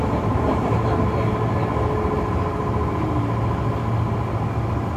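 Kintetsu 6020-series electric train running, heard from inside the car: a steady rumble of wheels on rail and running gear, with a faint steady whine over it.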